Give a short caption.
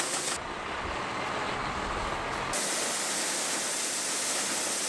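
Grain auger running and shelled corn pouring into a semi's grain trailer: a steady, loud rushing hiss with a fine rattle.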